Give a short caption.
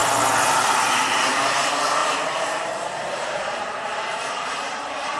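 Turbine engine and rotor of a giant-scale model AH-64 Apache helicopter in flight: a steady turbine whine with the blades' chop.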